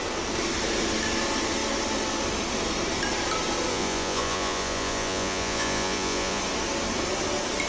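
Handheld hair dryer running steadily, blowing on wet hair.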